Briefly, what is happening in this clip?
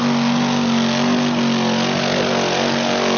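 Flat-fender Jeep's engine revving hard as it drives through deep mud.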